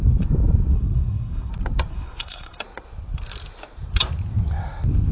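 Ratchet wrench clicking on the rusted bolts of a 1981 Evinrude 7.5 HP outboard's water pump housing: single clicks and two short ratcheting runs in the middle, with a sharp clack about four seconds in. A low rumble runs underneath.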